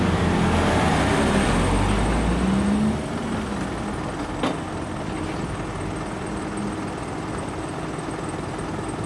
Soundscapes > Urban
Splott - Ambience Engine Noise Cars Vans Birds Train - Railway Street
fieldrecording, splott, wales